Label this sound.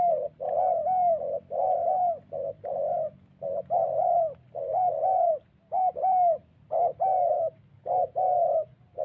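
spotted dove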